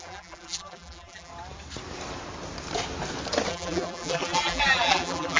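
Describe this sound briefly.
Skateboard wheels rolling over rough concrete, with repeated clacks and knocks as the board hits and scrapes concrete edges.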